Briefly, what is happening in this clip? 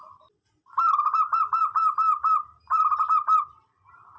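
Zebra dove (local Indonesian perkutut) cooing in seven short phrases of rapid, rolling staccato notes.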